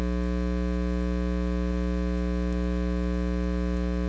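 Steady electrical mains hum from the sound system: a constant low buzz with a stack of higher tones above it, with no change throughout.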